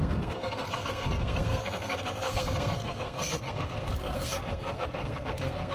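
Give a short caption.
A boat's outboard motor running steadily under a rough, rasping mechanical noise, with gusts of wind buffeting the microphone in low rumbles several times.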